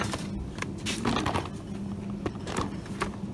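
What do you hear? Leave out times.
Scattered knocks and rattles of goods and wire bins being handled.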